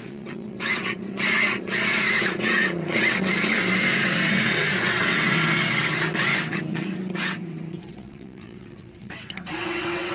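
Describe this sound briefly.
Electric motors and gear drives of a Huina remote-control toy excavator running, a buzzing whine that shifts in pitch as the tracks and arm move.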